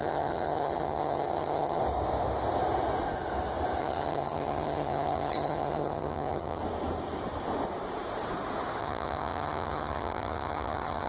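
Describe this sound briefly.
Alstom Series 9000 electric multiple unit pulling away from a station.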